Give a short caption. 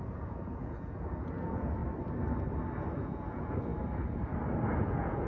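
Twin-engine widebody jet airliner passing low overhead: a steady jet-engine rumble with a thin whine that slowly falls in pitch.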